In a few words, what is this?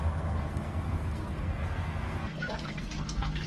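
dripping water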